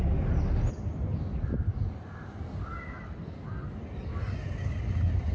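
Crows cawing, a run of short calls in the middle of the stretch, over a steady low rumble.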